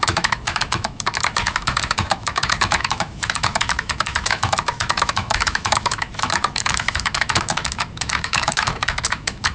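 Fast typing on a Keychron K3 Pro low-profile mechanical keyboard with Gateron low-profile clicky blue switches: a dense, uneven run of sharp key clicks, broken by a few brief pauses.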